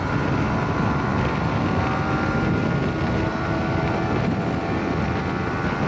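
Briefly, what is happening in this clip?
Yamaha sport motorcycle's engine running at highway speed, about 115 to 125 km/h, with heavy wind rush on the rider's microphone. The engine note drifts slowly lower.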